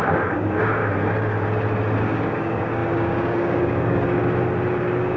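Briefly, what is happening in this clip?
Scania DS14 V8 diesel truck engine heard from the cab under way.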